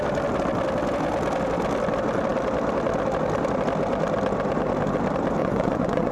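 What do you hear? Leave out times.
Vintage Lambretta scooter's two-stroke single-cylinder engine running steadily while riding.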